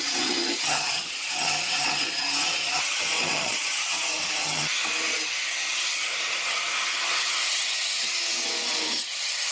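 Angle grinder with a sanding disc abrading a log, a steady hissing grind with the motor's whine. About nine seconds in it gives way to a handsaw cutting wood in quick, regular strokes.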